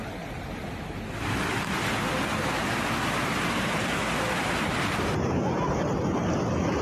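Steady rushing noise of heavy rain and floodwater with wind buffeting the microphone. It grows louder about a second in and changes abruptly about five seconds in.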